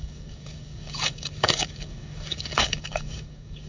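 Freshly landed fish flapping on dry grass as it is held and turned by hand: a crackling rustle of dry stalks, with two sharp slaps about a second apart past the middle.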